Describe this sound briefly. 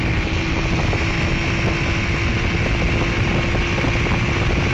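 Car engine and road noise heard from inside the cabin while driving at speed: a loud, steady drone with a faint whine whose pitch creeps slowly upward.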